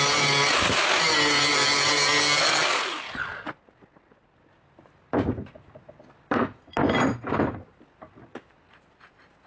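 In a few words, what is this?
angle grinder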